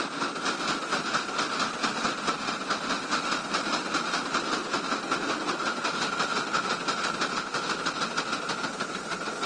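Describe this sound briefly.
Live-steam 5-inch-gauge model locomotive.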